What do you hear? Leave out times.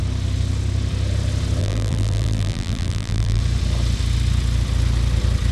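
Single-engine Mooney M20J-type light aircraft taxiing at low power, its four-cylinder Lycoming IO-360 engine and propeller running at a steady idle.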